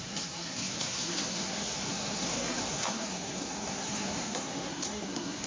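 Pickup truck engine running steadily as the truck moves off close by, louder in the middle. A few sharp taps sound over it.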